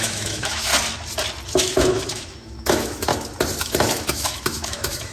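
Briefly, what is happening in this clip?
Drained sticky rice tipped from a stainless-steel mesh colander into a plastic basin.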